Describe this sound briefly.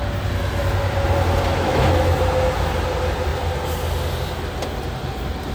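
Diesel engine of a JCB 535-140 telehandler running, heard from inside the cab.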